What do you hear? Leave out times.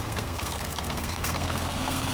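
Hooves of a mule team and a horse clip-clopping on asphalt as mule-drawn covered wagons and a horse-drawn buggy walk past.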